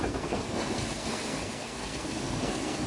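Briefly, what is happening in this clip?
Water rushing and splashing around a log flume boat as it floats along the flume channel.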